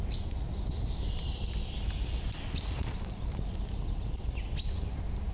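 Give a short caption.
Campfire crackling, with scattered sharp pops and snaps at an uneven pace over a low steady rumble.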